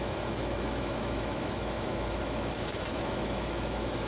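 Marker pen nib scratching on drawing paper in short inking strokes: a brief one about half a second in and a quick cluster near three seconds, over a steady hiss.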